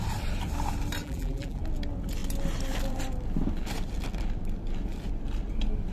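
Dry puffed rice (muri) crackling in many short, crisp clicks and rustles as it is handled in a steel bowl and eaten.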